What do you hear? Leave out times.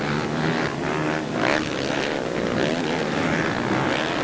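Several motocross motorcycle engines revving around the track. Their pitch rises and falls as the riders open and close the throttle.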